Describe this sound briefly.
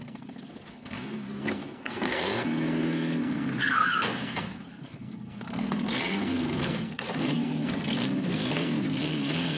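Engine of a roll-caged VW Golf running and being revved as the car drives, its pitch rising and falling again and again, with rough noise over it.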